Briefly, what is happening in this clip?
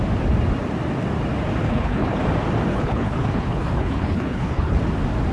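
Steady rumble of a jet airliner's engines as an Airbus A320 rolls out on a wet, spray-covered runway after landing.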